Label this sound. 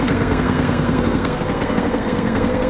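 motorcycle engine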